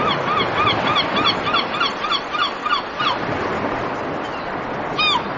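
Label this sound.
birds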